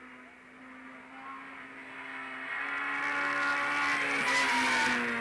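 Rally-prepared hatchback race car coming up a wet hillclimb and passing, its engine at high revs, growing louder as it nears and loudest about five seconds in, with the hiss of tyres on the wet tarmac as it goes by.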